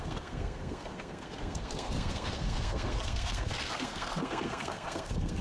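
Wind buffeting the microphone in gusts, with heavy low rumbling blasts about one and a half seconds in and again near the end.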